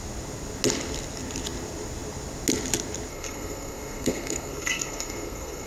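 Priest handling the host and a metal paten at the altar: three sharp clicks, each about a second and a half apart, each followed by a few lighter ticks, then a brief faint metallic ring about halfway through.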